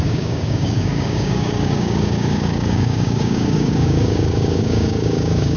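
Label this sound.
vehicle engine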